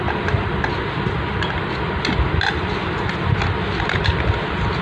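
Scattered light clicks and taps of hollow plastic toy vegetables knocking against each other and the plastic toy shopping cart as they are handled, the sharpest about two and a half seconds in and a few more around four seconds, over a steady low background hum.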